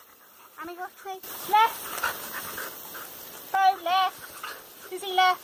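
A dog whining in short, high, rising and arching cries, four or five times. It is excited and begging while waiting for treats held above it.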